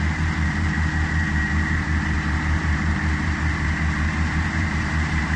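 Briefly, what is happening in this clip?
Machine blueberry harvester working.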